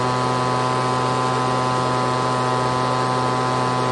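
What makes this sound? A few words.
leaf blower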